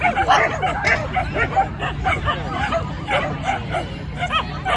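Dogs barking and yipping in short, repeated bursts across an agility field.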